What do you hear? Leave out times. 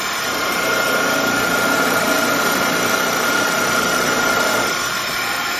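Ritter R113 13-spindle line boring machine's 3/4 hp motor running steadily.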